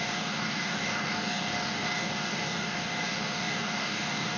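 3-cylinder Caterpillar diesel running steadily at low speed, about 1100 RPM, while driving a 28-volt alternator to charge a battery bank. A fine, even pulse sits in the low end, with steady whining tones above it.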